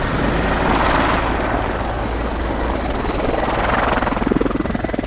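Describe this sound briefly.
Mil Mi-24 Hind attack helicopter in flight.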